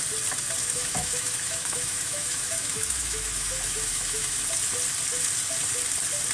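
Diced onion, capsicum, carrot and chili sizzling steadily in hot oil in a frying pan.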